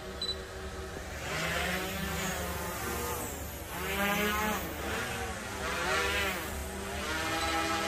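Small quadcopter drones buzzing overhead, their propeller whine rising and falling in pitch as they manoeuvre and swelling louder three times.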